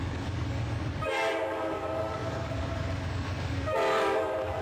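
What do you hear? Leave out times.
Amtrak diesel passenger train rolling by, its chord horn sounding about six long blasts with short gaps over the steady low rumble of the locomotive and passing cars.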